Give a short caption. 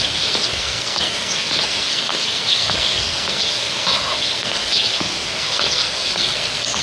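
Outdoor ambience of dense, high chirping and clicking.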